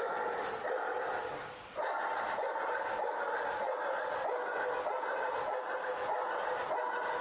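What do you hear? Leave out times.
A dog whining and yipping almost without pause, in quick, repeated high-pitched cries.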